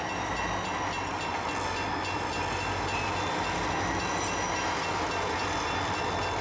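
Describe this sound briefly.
Diesel-electric freight locomotives working hard at high throttle to drag a heavy loaded scrap train up a grade. Their engines make a loud, steady drone, and a high whine slowly drops in pitch.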